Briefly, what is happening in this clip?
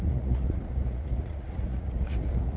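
Wind rumbling over the microphone of a camera riding on a moving bicycle, steady throughout.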